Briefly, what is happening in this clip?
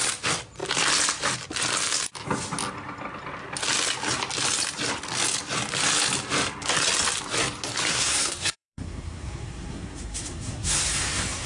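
Hands squeezing crunchy bead-filled slime, giving rapid, loud crackling and popping. After a sudden cut, a soft pale blue slime topped with glitter flakes is pressed and kneaded.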